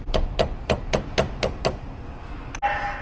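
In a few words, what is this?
hammer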